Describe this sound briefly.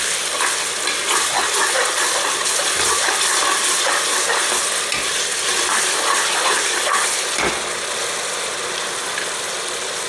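Sliced onions, paste and whole spices sizzling in hot oil in an aluminium pressure cooker.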